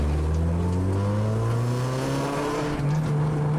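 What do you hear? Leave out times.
Rally car's engine heard from inside the cabin: holding steady revs at the stage start.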